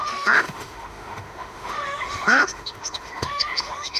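A domestic duck quacks twice, loud and harsh, about half a second and two and a half seconds in. A small chick then peeps rapidly in short, high notes near the end.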